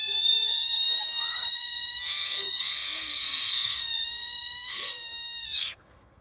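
A small, round frog calling: four long, high-pitched calls with short breaks between them, which stop suddenly about five and a half seconds in.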